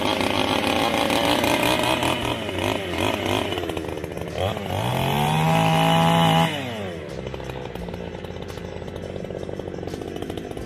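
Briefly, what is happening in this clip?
Erman HM5200A two-stroke chainsaw running.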